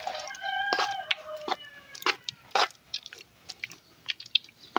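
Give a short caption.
A knife clicking and scraping against the inside of a steel pot as it chops soft honeycomb into small pieces in runny honey, in irregular sharp taps.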